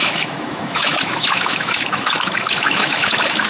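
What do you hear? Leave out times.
Dog scrabbling and digging in dry, sandy soil: irregular bursts of scratching paws and scattering dirt, with a few short pauses.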